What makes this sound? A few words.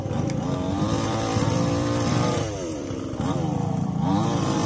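motorcycle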